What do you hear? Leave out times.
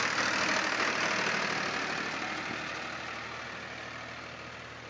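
Farmtrac 30 tractor's diesel engine running steadily under load as it pulls a cultivator through the soil.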